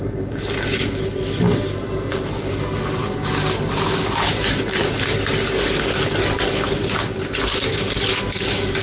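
Paper crinkling and crackling as a magician's paper mouth coil is drawn out of the mouth hand over hand: a run of small crackles that grows busier after about three seconds.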